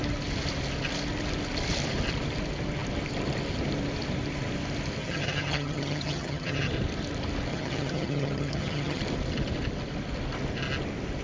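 Wind buffeting the microphone and water rushing along the hull of a Mumm 36 sailboat under sail, a steady loud rush. A faint low steady hum runs underneath for about the first half.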